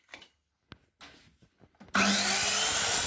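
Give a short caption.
A few small clicks.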